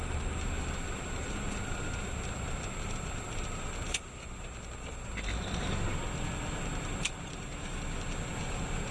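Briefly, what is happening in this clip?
Heavy truck's diesel engine running under way with road noise.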